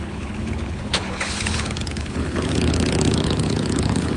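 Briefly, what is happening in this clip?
Car engines start and pull away.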